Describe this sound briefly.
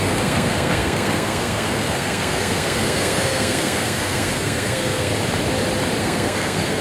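Sea surf breaking and washing over the rocks at the foot of the cliff.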